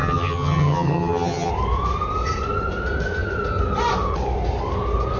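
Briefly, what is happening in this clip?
Emergency vehicle siren wailing.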